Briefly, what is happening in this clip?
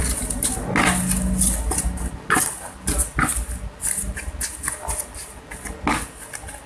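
Plastic spatula scraping and clicking against a plastic bowl in irregular strokes while it stirs and presses softened, gooey styrofoam.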